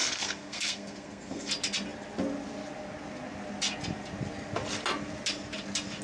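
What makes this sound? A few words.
cable gland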